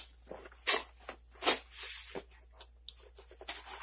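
Cardboard shipping box being pulled open by hand: a few sharp scrapes and tearing sounds of the flaps and packing, with a longer rasp about halfway through.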